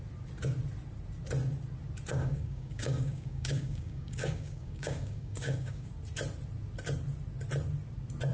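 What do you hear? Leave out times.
Steel cleaver chopping on a round wooden chopping board.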